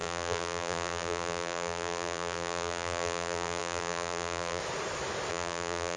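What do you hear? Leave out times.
Shallow, rocky river running steadily: an even rushing hiss of flowing water.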